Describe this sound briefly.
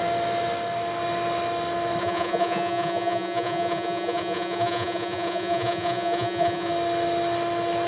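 Wet/dry shop vacuum running with a steady whine.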